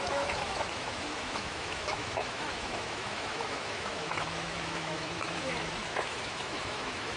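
Small fish frying in oil in a wok, a steady sizzle, with several sharp clicks of a metal spatula against the wok as they are stirred.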